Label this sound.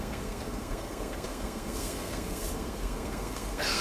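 sound effect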